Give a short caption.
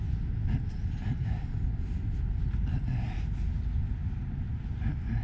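Outdoor street ambience: a steady low rumble with scattered faint ticks and clicks at irregular moments.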